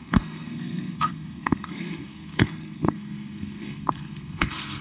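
Plastic bottle of tubeless sealant squeezed onto a tire's open valve stem to inject sealant: sharp, irregular clicks and pops, about seven in five seconds, over a faint steady hum.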